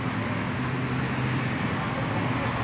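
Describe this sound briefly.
Steady outdoor street background: a low engine or traffic hum with faint voices in the distance.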